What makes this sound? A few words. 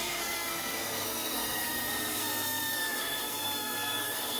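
table saw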